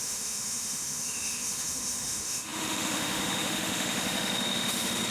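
A motor engine idling with a fast, even pulse, growing clearly louder about two and a half seconds in.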